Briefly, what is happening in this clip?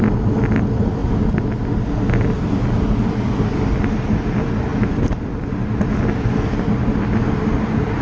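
Wind buffeting the microphone of a camera on a moving road bicycle, with road traffic.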